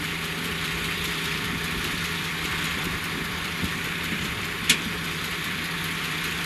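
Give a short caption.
Heavy diesel machinery running steadily at a sugar-beet loading site, a constant engine hum with a few irregular low thumps.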